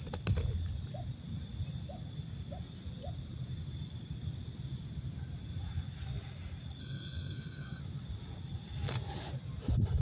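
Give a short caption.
Steady high-pitched chorus of chirping insects, crickets or similar, with a fast even pulse.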